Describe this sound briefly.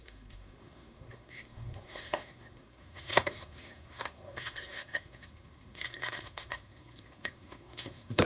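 Scissors snipping small pieces of patterned paper, with irregular sharp snips among the rustle of paper being handled.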